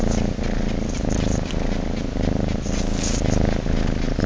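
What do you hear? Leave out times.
Domestic calico cat purring steadily throughout.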